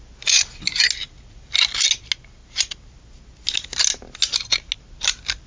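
Gun parts being handled: quick clusters of sharp mechanical clicks and clacks, several bursts with short pauses between them.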